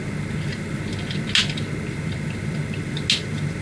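Two sharp clicks of small hard-plastic action-figure parts, less than two seconds apart, as a tiny missile launcher is pressed onto its round peg on the figure.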